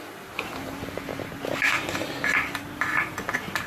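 Light, irregular clicks and scrapes of a wooden craft stick against a small plastic cup and bowl as slime mixture is scraped out.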